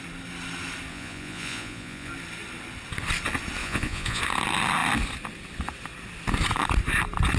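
Motorboat running over open sea: water rushing past the hull, a loud wash of spray about four and a half seconds in, then two sharp thumps half a second apart.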